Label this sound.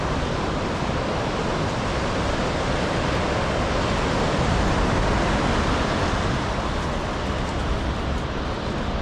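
ocean surf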